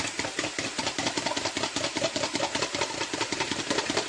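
Raw eggs being beaten with a fork in a plastic measuring jug: a fast, even run of clicks as the fork strikes the sides of the jug.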